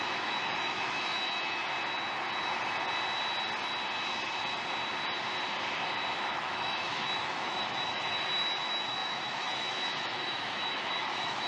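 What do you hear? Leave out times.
Boeing 787-8 Dreamliner's twin General Electric GEnx-1B turbofans at takeoff thrust on the takeoff roll: a steady rushing jet noise with a high whine held on one pitch.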